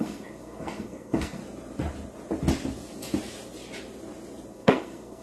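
A few faint, scattered knocks and clicks from someone moving about and handling things, with one sharper click about four and a half seconds in.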